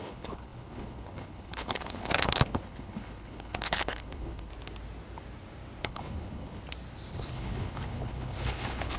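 Handling noise: bursts of rustling and scraping with a few sharp clicks as the camera and hand brush against the bark inside a hollow tree trunk and the leaves at its opening, loudest near the end.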